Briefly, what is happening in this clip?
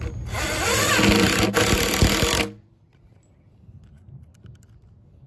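Cordless drill driving quarter-inch by two-inch lag screws through a metal post base into a wooden post: two runs of the motor.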